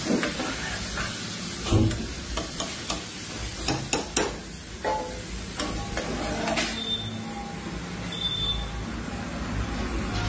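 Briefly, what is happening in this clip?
Dried potato snack pellets (fryums) sizzling steadily as they puff up in hot oil in a small frying pan. A metal slotted spatula scrapes and clicks against the pan every so often as the pieces are stirred and lifted out.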